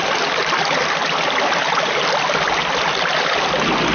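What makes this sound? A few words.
stream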